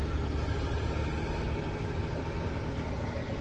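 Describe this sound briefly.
A log truck's diesel engine runs steadily under way, heard from inside the cab, with a low drone and a steady rush of road noise.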